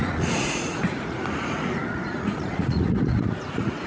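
A young goat sniffing close to the microphone, one short breathy sniff about half a second in, among irregular low thumps of wind buffeting the microphone.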